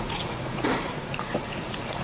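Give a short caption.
Close-up eating of spicy instant noodles: chewing with scattered sharp clicks.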